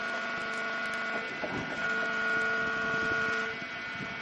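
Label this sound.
hydraulic pump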